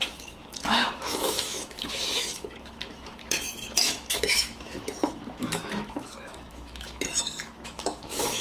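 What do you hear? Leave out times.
Forks clinking and scraping on ceramic plates while several people slurp soupy noodles quickly. The clicks and short slurps come thick and fast, on and off throughout.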